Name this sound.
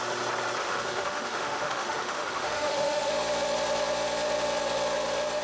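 milling machine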